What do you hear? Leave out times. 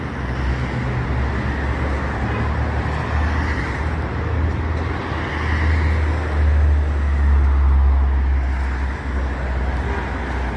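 Road traffic passing on a multi-lane city avenue.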